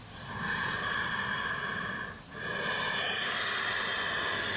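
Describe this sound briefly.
A woman's slow, deep breathing, picked up close on a clip-on wireless microphone.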